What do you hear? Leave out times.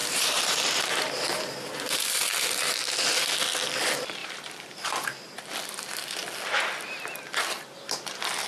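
Pink foam-bead slime squeezed and kneaded by hand in a steel bowl.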